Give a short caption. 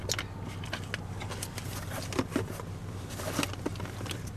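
Steady low hum of a car idling inside the cabin, with scattered clicks, knocks and rustles of small objects being handled.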